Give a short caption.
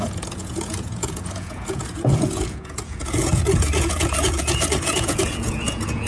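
Wire whisk beating a thin batter in a glass bowl: rapid clinking of the wires against the glass, with a few sharper knocks.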